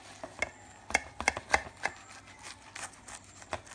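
Kitchen knife sawing through a butter-toasted grilled sandwich, the crisp crust crackling in a quick run of sharp crunches that is loudest from about one to two seconds in, then thins to a few scattered crackles.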